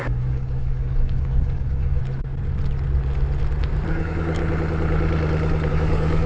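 A car engine running with a steady deep rumble, its tone shifting slightly about three and a half seconds in.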